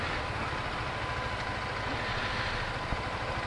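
Motorcycle engines idling at a standstill, a steady low rumble, with a faint click about two and a half seconds in.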